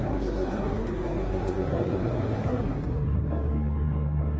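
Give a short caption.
John Deere tractor engine running steadily under way, with light rattles over it.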